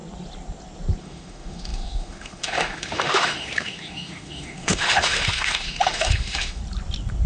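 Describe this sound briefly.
Water splashing and sloshing in irregular bursts.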